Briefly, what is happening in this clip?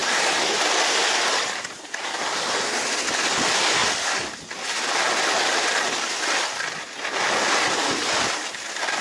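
Skis scraping and hissing over packed piste snow at speed, mixed with wind rushing over the microphone.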